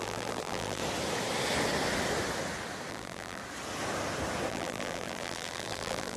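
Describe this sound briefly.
Sea waves breaking on the beach.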